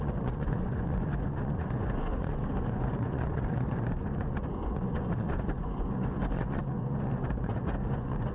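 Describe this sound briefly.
Longboard wheels rolling on city pavement: a steady, loud rumble with frequent short ticks and knocks.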